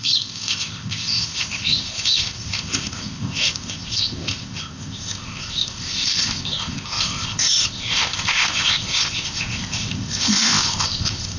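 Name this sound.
gravel sack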